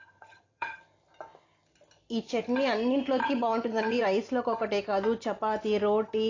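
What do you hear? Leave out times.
Fried tomato and peanut mixture being spooned into a stainless-steel mixer-grinder jar: a few light scrapes and short metallic clinks of a spoon against the steel.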